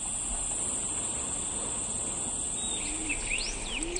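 Night ambience: a steady, high-pitched chorus of crickets. From about three seconds in a bird joins with short whistled calls that glide up and down, and a low call is heard near the end.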